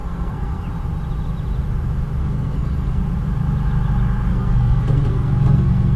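Low, steady rumble of a road vehicle's engine, growing gradually louder as it approaches.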